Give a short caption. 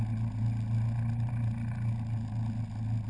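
Personal watercraft engine running steadily at speed across open water, with water rushing along the hull.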